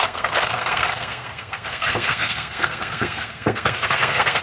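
Plastic bag of light brown sugar rustling and crinkling as sugar is shaken out into a measuring cup, with scattered light clicks of handling.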